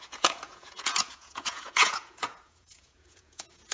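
Small cardboard box being opened and handled and a roll of glue dots pulled out of it: a string of sharp clicks and short papery scrapes, the loudest about half a second and two seconds in.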